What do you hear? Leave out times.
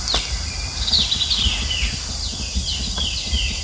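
Wild birds calling faintly in hillside forest.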